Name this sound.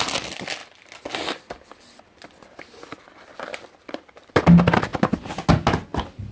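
packaging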